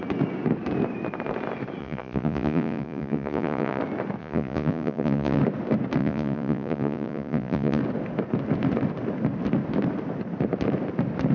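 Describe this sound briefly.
A rapid-fire starmine barrage of large aerial fireworks shells bursting in close succession, the booms overlapping into a continuous rumble.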